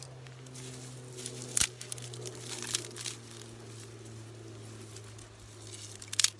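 Dry grass and twigs rustling and crackling as they are handled and piled onto a fire lay, with a few sharp snaps or knocks, the loudest about one and a half seconds in and near the end. A steady low hum runs underneath.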